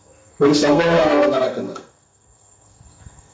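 A man's voice says one short phrase about half a second in, against a steady high-pitched chirring of crickets that carries on unbroken underneath.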